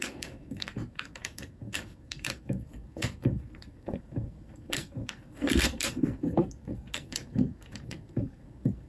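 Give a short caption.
Baking paper crinkling and rustling in irregular bursts as a silicone spatula scrapes and presses hot peanut brittle thin on it.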